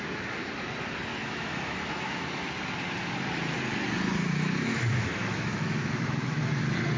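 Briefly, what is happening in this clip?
Highway traffic passing.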